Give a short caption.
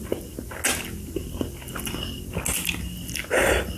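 Close-miked mouth sounds of eating fried instant noodles with cabbage.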